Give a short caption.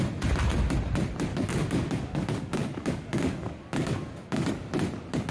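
Barrage of aerial firework shells bursting in quick succession.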